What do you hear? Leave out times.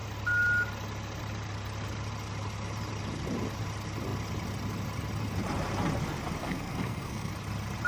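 Heavy-vehicle engine running steadily.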